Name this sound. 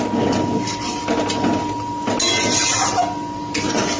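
spatula and pan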